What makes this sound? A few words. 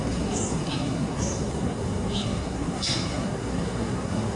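songbird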